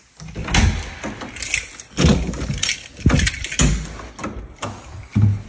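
Footsteps of someone walking through an empty house, irregular knocks about once or twice a second, with rustling handling noise between them.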